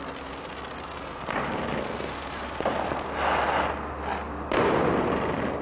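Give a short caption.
Stealth Fireworks 'Split Tacular' consumer firework cake firing shot after shot.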